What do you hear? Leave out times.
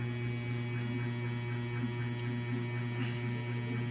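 A steady low electrical hum, with fainter steady higher tones over it.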